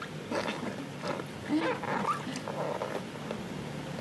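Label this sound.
baby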